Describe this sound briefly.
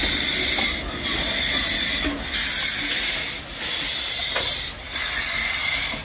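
Passenger carriages rolling slowly past, their wheels clicking over the rail joints at an even rhythm with some wheel squeal.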